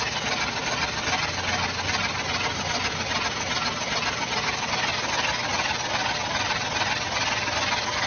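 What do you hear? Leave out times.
Rebuilt 1966 Corvette 427 big-block V8 engine running steadily on a test run, a loud, even, busy sound that does not rise or fall.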